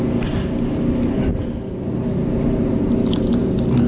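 A boat engine running steadily.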